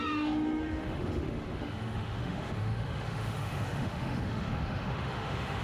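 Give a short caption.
A slow procession of cars and pickup trucks driving past close by, their engines rumbling steadily, with short horn toots along the way.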